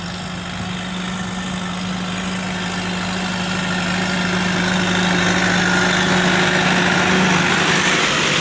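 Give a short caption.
Ford 7740 tractor's diesel engine running steadily under load as it pulls a three-disc plough through hard, dry ground.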